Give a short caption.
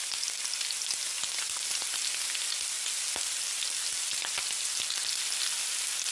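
An egg frying in hot fat: a steady sizzle with many small, sharp pops and crackles.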